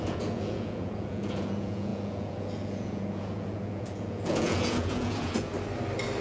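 Elevator car travelling in its shaft with a steady low hum. About four and a half seconds in, a louder rushing noise sets in.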